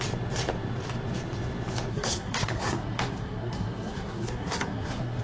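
An animal spirit oracle card deck shuffled by hand: irregular quick flicks and slaps of card against card, in short runs.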